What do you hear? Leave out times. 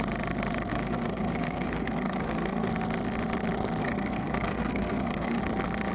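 Motorcycle cruising at a steady speed: its engine runs under a heavy rush of wind on the bike-mounted microphone.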